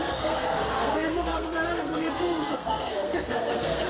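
Many people talking at once: steady, overlapping chatter of a crowded room, with no single voice standing out.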